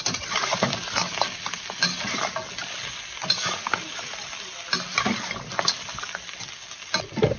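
Lobster pieces sizzling in a hot wok while a metal ladle stirs and tosses them, with frequent scraping and clacks of shell against the pan. The stirring eases off near the end.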